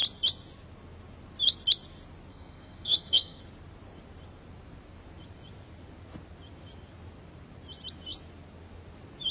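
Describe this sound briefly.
Quail calling.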